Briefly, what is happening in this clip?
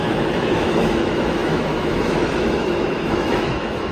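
Metro train pulling out of an underground station: a rumble of wheels and cars with a whine that rises in pitch as it picks up speed.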